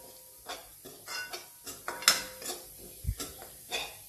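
Metal spoon scraping and clinking against a metal pan while grated dry coconut is stirred and roasted in ghee, in short irregular strokes about two to three a second.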